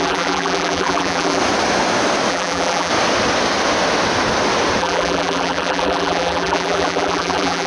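Steady rush of a fast mountain river's whitewater rapids pouring over rocks.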